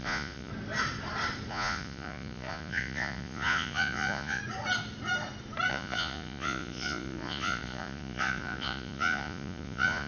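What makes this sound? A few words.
dog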